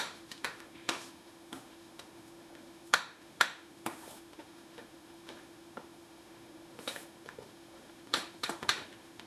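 Metal spoon stirring a thick cream-cheese and whipped-cream mixture in a stainless steel saucepan, clinking irregularly against the pot's side, with soft squelches of the cream. A steady hum runs underneath.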